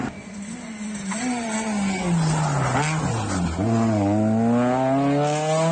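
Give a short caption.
Rally car engines revving hard on a tarmac stage, across several passes with abrupt cuts between them. The pitch climbs steeply under acceleration, drops away on braking into corners and climbs again.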